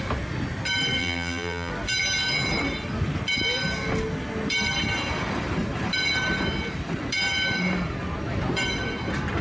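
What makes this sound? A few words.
locomotive bell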